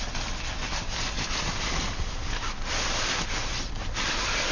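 Nylon sleeping bag rustling as it is pushed and stuffed into a stuff sack, loudest about three seconds in and near the end, over a steady low rumble of wind on the microphone.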